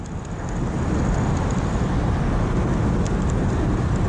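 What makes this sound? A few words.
wind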